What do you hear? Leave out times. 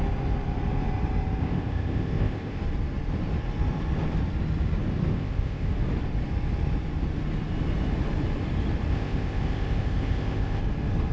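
Sport motorcycle engine running at a steady cruise, its pitch drifting gently up and down with the throttle, under a constant rush of wind on the microphone.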